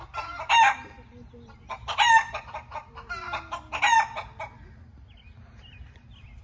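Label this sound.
chicken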